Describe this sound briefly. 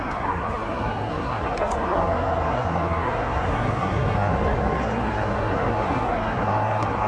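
Outdoor background rush rising and falling in slow swells, with a low hum underneath and scattered sharp clicks.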